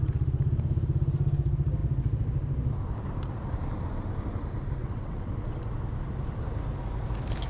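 A motorcycle engine running close by with a low, fast-pulsing note that fades away about three seconds in, leaving general street noise.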